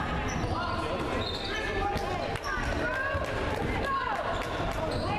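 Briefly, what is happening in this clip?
Basketball game in an echoing gym: a ball dribbled on the hardwood floor, sneakers squeaking and spectators chattering and calling out throughout.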